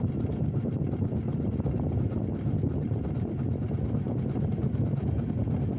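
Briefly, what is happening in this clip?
Embroidery machine stitching steadily: an even, fast mechanical running sound of the needle going up and down, with no pauses.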